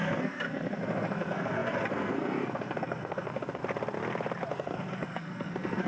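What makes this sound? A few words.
motorcycle engine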